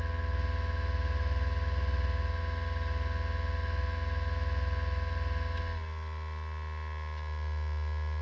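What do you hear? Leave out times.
Radical race car's engine idling while the car stands still.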